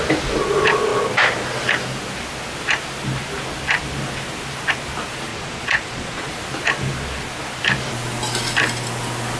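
A clock ticking quietly, about once a second. A soft crumbling rustle comes near the end as dried plant matter is broken up by hand on a metal tray.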